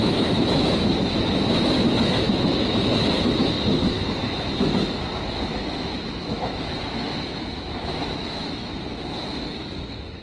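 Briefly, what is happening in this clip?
Electric commuter train running along the platform: the rumble of the cars and the clack of wheels over rail joints, with a steady high squeal throughout.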